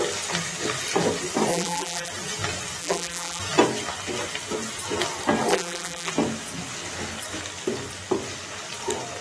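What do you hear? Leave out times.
Sliced onions frying in oil in a non-stick wok with a light sizzle, a spatula scraping and tapping through them in a run of quick stirring strokes.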